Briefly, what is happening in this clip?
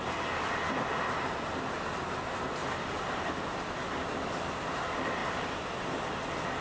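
Diesel limited-express railcar running at speed through a tunnel.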